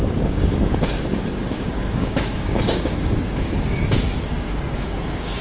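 Train wheels rolling over rail joints and points, heard from the doorway of a moving passenger coach. There is a steady rumble with scattered clacks and a brief high wheel squeal about four seconds in.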